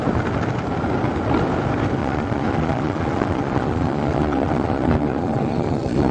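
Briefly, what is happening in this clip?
Yamaha sport motorcycle running at a steady road speed, with wind rushing over the microphone.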